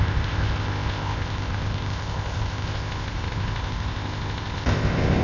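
A vehicle engine idling: a steady low hum. About four and a half seconds in it cuts to louder street noise.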